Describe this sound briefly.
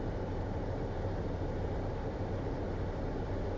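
Cessna 208 Caravan's PT6A turboprop engine and propeller heard inside the cockpit as a steady drone through the flare, touchdown and landing roll.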